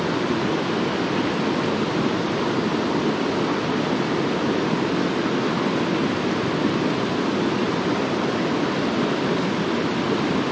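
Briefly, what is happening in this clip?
Mountain stream rushing over rocks.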